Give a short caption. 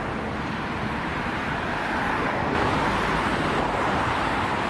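Two-tone German fire engine sirens (Martinshorn) from two fire engines sounding together, their alternating high-low notes overlapping out of step.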